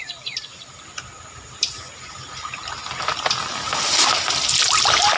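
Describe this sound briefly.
Water splashing and trickling in short irregular bursts around a fishing lift net in a muddy stream.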